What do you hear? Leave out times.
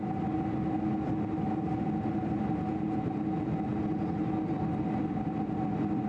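Steady cabin roar of a Boeing 747-400's jet engines at climb power after takeoff, heard inside the cabin at a window seat, with a faint steady whine over the low rumble.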